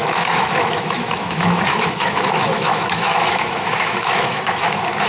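Scattered, irregular clicks and knocks over a low steady background of room noise in a large chamber.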